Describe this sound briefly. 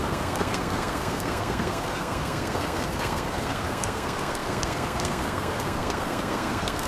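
Steady rain falling on a window pane, an even hiss with scattered sharp taps of single drops.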